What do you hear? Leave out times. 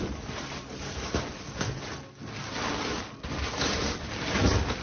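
Protective plastic film being peeled and handled off a metal poster: irregular crackling and rustling.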